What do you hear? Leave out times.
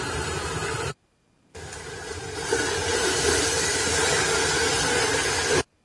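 Tomato and chickpea sauce sizzling and simmering in a metal pot as a steady hiss.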